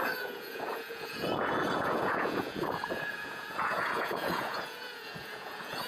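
Racerstar BR2205 2600KV brushless quadcopter motors with 5-inch two-blade props running with a steady whine. There are loud rushes of propeller wash at the start, about one and a half seconds in and about three and a half seconds in, as the throttle is pushed while the quad strains under a load it cannot lift.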